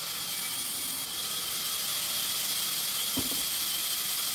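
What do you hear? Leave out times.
Sawmill machinery running: a steady, high-pitched hiss with a few faint clicks.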